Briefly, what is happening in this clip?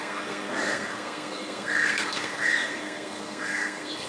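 Crows cawing over and over, short harsh calls in quick runs, with faint clicks and squishing of fingers mixing rice on a plate.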